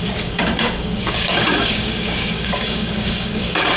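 Shrimp sizzling in hot oil in a stainless steel sauté pan, with a few short scrapes and clinks in the first two seconds. Near the end the pan is tossed, and there is a louder rush of sizzling.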